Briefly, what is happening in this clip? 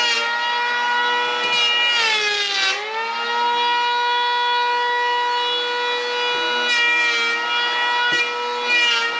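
Cordless electric hand planer running along a wooden board with a steady high whine.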